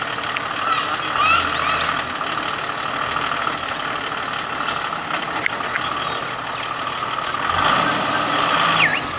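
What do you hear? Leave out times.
A four-wheel drive's engine running at low revs, swelling now and then, as it crawls through deep water over submerged rocks.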